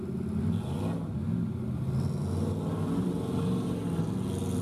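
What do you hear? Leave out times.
Lifted mega trucks' engines revving and pulling hard off-road, the pitch rising and falling with the throttle.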